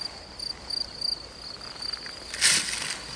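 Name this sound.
insect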